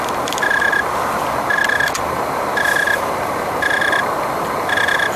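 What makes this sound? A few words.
cricket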